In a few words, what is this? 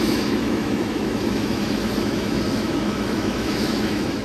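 jet engine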